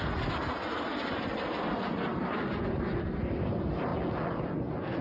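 Fixed-wing aircraft flying past overhead: loud, steady engine noise.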